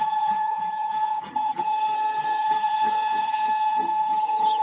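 Whistle of a full-size Thomas the Tank Engine replica steam locomotive blowing long single-note blasts, broken twice briefly about one and a half seconds in.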